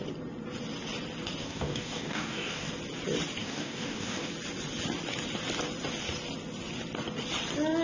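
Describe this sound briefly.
Bubble wrap and kraft paper rustling and crinkling as a packed box is unwrapped by hand, with a few brief voice sounds now and then.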